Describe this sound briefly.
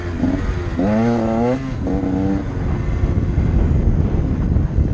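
Dirt bike engine being ridden hard, its pitch climbing and dropping again and again as the rider opens and closes the throttle and shifts, with knocks and rattles from the rough trail.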